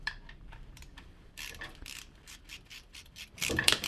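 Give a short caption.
Click-type torque wrench ratcheting in short runs of ticks as a 10 mm hex cover cap on the engine's cylinder head is tightened toward 18 Nm.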